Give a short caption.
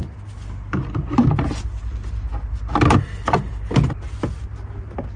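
Irregular plastic knocks and scrapes as a new paper air filter element is pressed and worked into the plastic airbox of a Ford Focus mk3.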